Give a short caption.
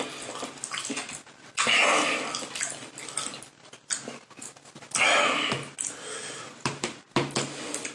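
Close-up mouth sounds of a man chewing chicken nuggets, soft wet clicks and smacks.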